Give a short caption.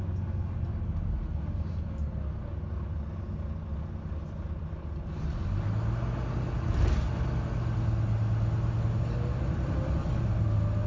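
Volvo B9TL double-decker bus heard from inside the passenger saloon: the diesel engine drones steadily.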